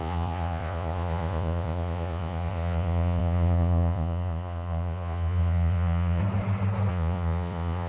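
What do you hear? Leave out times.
Heavy diesel engine of earthmoving machinery running with a steady low, pulsing throb.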